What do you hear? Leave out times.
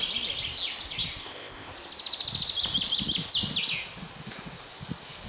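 A songbird singing two rapid trilled phrases, each stepping down in pitch to a lower close, over an irregular low rumble.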